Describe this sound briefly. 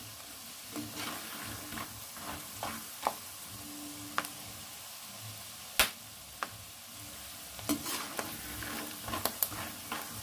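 Besan-coated peanuts deep-frying in hot oil in a wok: a steady sizzle.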